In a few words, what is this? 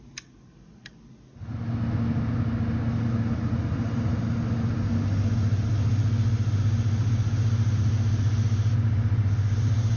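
airbrush compressor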